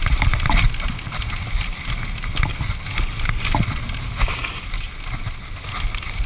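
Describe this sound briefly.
Norco Revolver 9.2 HT hardtail mountain bike ridden fast over a rough grassy singletrack: a continuous rumble of tyres and rushing air, broken by frequent sharp knocks and rattles as the bike jolts over bumps.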